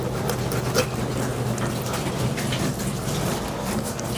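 Water running and splashing, with a faint low steady hum underneath.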